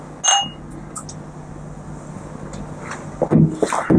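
Two drinking glasses clinked together once in a toast: a short, bright ringing tink about half a second in, then quiet room tone.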